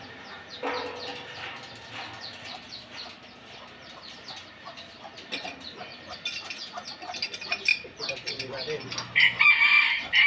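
A rooster crowing once, loudly, about nine and a half seconds in, its call ending in a falling note, over faint rapid clicking.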